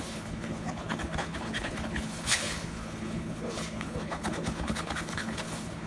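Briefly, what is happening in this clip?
A coin scraping the scratch-off coating from a paper lottery instant ticket: a faint, continuous run of short scratching strokes, broken by a few sharper clicks.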